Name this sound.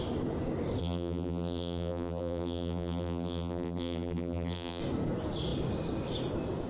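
bird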